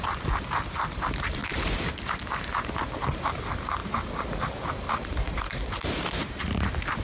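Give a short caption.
Pet rabbit chewing a piece of carrot held in the fingers.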